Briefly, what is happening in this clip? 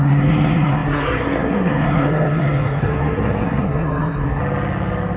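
Twin-engine propeller airplane droning as it passes overhead.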